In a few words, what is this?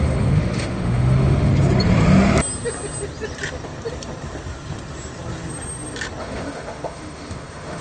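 vehicle engine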